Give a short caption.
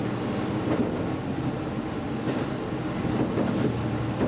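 Diesel limited-express railcar running along the track, heard from inside the front car. A steady rumble is broken by irregular clicks and clunks as the wheels pass over rail joints and points.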